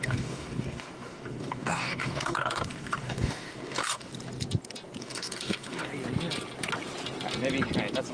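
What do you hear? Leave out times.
Indistinct voices over sloshing water, with scattered sharp clicks and knocks.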